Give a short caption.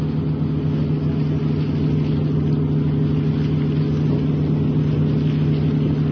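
A boat's engine running at an even, steady drone, a low hum that holds the same pitch throughout while the boat moves across open water.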